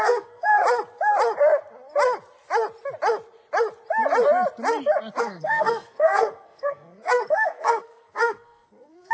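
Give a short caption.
Coonhounds barking treed, giving a fast run of loud, chopping barks, the sign of a raccoon up the tree.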